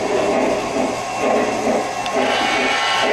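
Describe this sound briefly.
Lionel O gauge model steam locomotive running.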